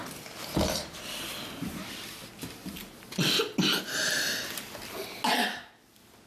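A young child coughing in short, sharp bursts: once about half a second in, twice close together in the middle, and once more near the end.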